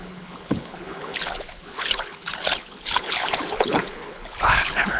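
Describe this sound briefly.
Water sloshing and splashing irregularly beside a kayak as a lure is swept through a figure 8 at the surface, with a few sharp knocks.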